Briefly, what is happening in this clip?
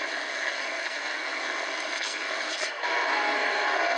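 Shortwave static and hiss from a KNSTAR RX-608ACW portable radio's speaker, with no station coming through clearly. Scattered crackles and pops run through it.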